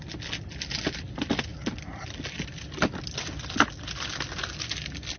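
Rice paddle scraping and tapping in a metal pressure-cooker pot while freshly cooked rice is scooped and fluffed: a busy run of soft crackly scrapes with a few sharper knocks. It cuts off suddenly just before the end.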